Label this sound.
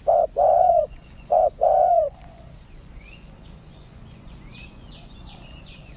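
dove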